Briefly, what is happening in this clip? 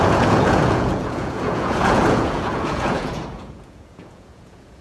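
Corrugated metal roll-up barn door being pushed up by hand.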